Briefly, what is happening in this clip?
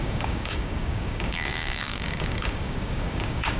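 Nail clippers snipping fingernails: scattered sharp clicks.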